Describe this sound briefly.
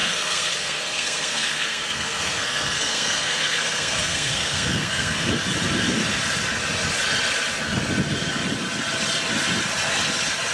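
Industrial steam tank engine working: a steady loud hiss of escaping steam with low exhaust chuffs as it moves.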